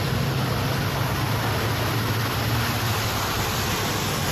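Vehicles driving through deep floodwater: a steady rush of water and spray over a low, even engine hum.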